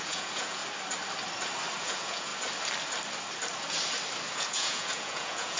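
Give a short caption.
ZHA-450S horizontal flow-wrapping machine running, packing single AA batteries: a steady mechanical clatter and hiss, with a few sharper clicks standing out.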